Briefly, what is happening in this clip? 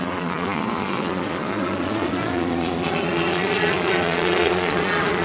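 Superbike racing motorcycles at full throttle.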